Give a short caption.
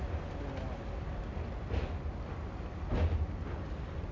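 Passenger train running, heard from its open doorway: a steady rumble of wheels on track and heavy wind on the microphone.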